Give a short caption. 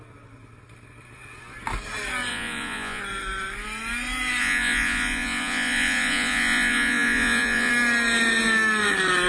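Ski-Doo snowmobile engine, running low and steady.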